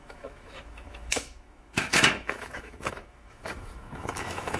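Kitchen shears snipping the red twist ties that hold a toy blaster in its box: a few sharp clicks, the loudest about two seconds in, then a rustling noise from about three and a half seconds in.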